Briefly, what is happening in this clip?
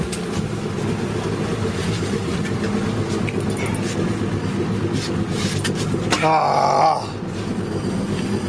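Boat engine running at steady revs as the boat moves along.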